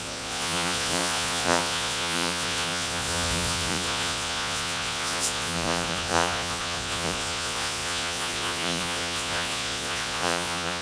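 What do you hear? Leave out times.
Chicken deep-frying in hot oil.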